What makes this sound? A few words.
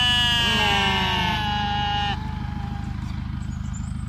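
sheep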